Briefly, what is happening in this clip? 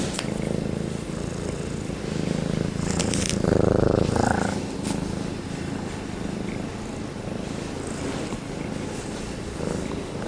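Six-month-old gray tabby domestic shorthair kitten purring steadily while being petted.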